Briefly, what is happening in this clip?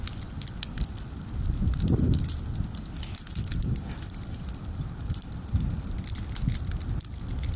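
Brush-pile bonfire of dry branches crackling.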